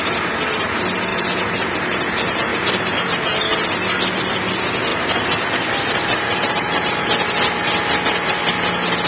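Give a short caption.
Caterpillar excavator's diesel engine and hydraulic pump running steadily under load, powering a hydraulic pile cutter as it crushes a concrete pile.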